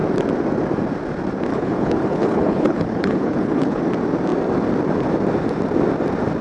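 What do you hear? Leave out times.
Wind rushing and buffeting over the microphone of a camera mounted on a motorcycle riding at road speed: a dense, steady noise with occasional crackles.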